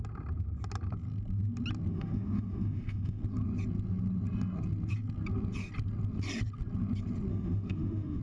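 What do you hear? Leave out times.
Mountain bike tyres rolling fast over a paved pump track: a steady low rumble of tyre and wind noise that swells and eases in slow waves as the bike pumps over the rollers and berms.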